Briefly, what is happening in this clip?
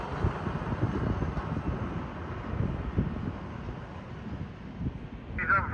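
Diesel engine of a Doosan road-rail wheeled excavator running as it travels along the track.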